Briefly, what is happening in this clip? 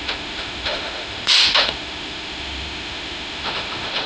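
Electric fly swatter modded with four 0.0022 µF 2000 V capacitors arcing to a screwdriver tip held in its mesh.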